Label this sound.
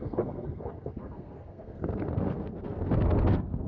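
wind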